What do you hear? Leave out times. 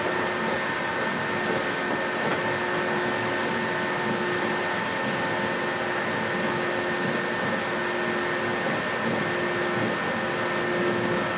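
Inside a JR 117 series electric train running at a steady speed: the traction motors' steady whine over the even rumble of the train moving along the track.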